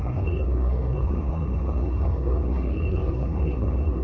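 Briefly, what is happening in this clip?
Cummins diesel engine of a fire pumper truck idling steadily with a deep hum.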